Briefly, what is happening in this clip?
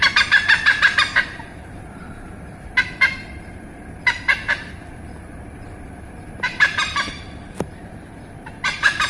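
Oriental pied hornbill calling.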